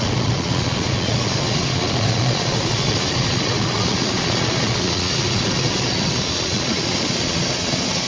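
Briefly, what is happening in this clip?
Oil tank cars of a long freight train rolling steadily through a curve: a continuous rumble of wheels on rail with a high hiss and squeal from the wheels in the curve.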